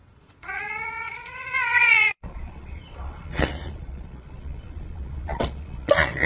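A cat's long drawn-out meow lasting under two seconds, its pitch rising at the end. After a cut come a few shorter, quieter knocks and sounds.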